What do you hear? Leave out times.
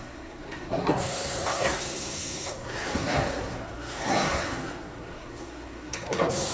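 Mori Seiki SV-500/40 vertical machining center running through a cycle.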